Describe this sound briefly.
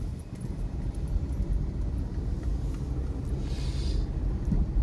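Car interior while driving slowly: a steady low rumble of engine and road noise heard inside the cabin.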